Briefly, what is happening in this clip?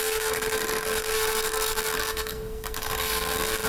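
A 440 Hz tuning fork rings a steady tone while held in weak contact with a strip of paper, which buzzes against the prongs with a hissy rattle. This is the paper-contact setup meant to bring out an undertone below the fork's pitch.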